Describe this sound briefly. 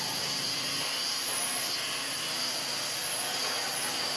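A small petrol engine running steadily on a building site, with a steady high whine over it.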